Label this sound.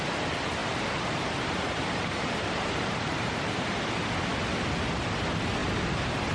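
waterfall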